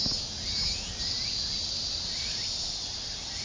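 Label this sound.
insects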